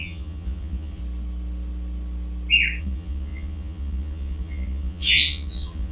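A bird chirping: a few short calls a couple of seconds apart, one a quick downward-sliding chirp and a longer one near the end, over a steady low hum.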